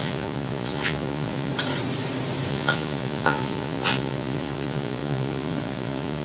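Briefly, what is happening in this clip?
Metal spatula scraping and clinking against a wok as stir-frying ingredients are tossed, in irregular sharp knocks. Underneath runs a steady hiss of food frying in the oil.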